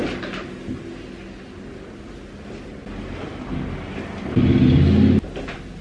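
A cotton bedsheet rustling as it is shaken out and pulled over a mattress on a wooden bed frame. Near the end comes a loud low rumble, lasting under a second, that stops suddenly.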